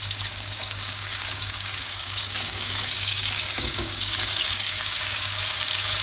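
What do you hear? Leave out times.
Sea bass steaks sizzling as they shallow-fry in hot coconut oil.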